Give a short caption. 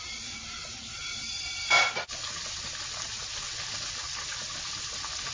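Floured jack crevalle fillet frying in hot oil in a pan.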